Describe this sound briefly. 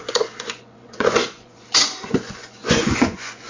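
A white cardboard box being handled and opened by hand: irregular scrapes, rubs and knocks of cardboard on cardboard and on the table.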